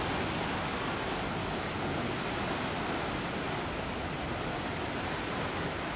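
Steady rush of water churned by the paddle wheels of the 1909 steamer Stadt Zürich, foaming against the landing pier as the wheels turn.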